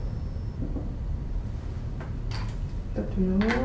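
A few light clicks and knocks from a paper milk carton and plastic cups being handled and set down on a tabletop, about two and a half seconds in and again near the end.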